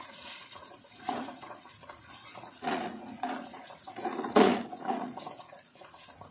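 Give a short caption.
Sinigang broth boiling in a stainless steel pot of fish and water spinach, bubbling and gurgling irregularly.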